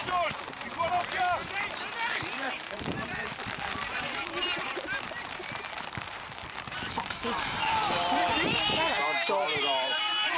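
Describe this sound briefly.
Men shouting across an open football pitch during play, the voices distant and mixed with a steady hiss of outdoor noise.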